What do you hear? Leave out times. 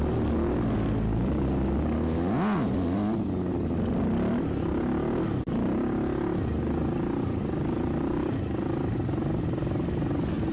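Motorcycle engine heard close up on the bike, revving hard with the pitch climbing and dropping several times.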